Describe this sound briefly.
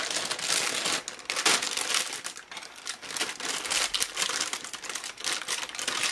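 Clear plastic bag of cereal crinkling and crackling as it is handled and its open neck gathered up to take a 3D-printed bag lid. The rustling is continuous, made of many small crackles.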